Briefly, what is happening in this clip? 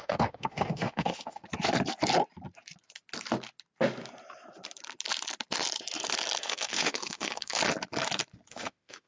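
Gloved hands opening a trading-card mega box and tearing open a foil card pack.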